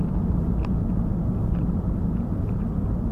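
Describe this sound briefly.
Steady low road and engine rumble inside a moving car's cabin, with a few brief sharp knocks or clicks scattered through it.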